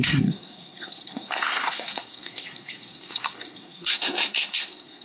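Insects chirping in a steady repeating pattern, about two chirps a second, with a quick run of about five loud sharp scratchy clicks about four seconds in.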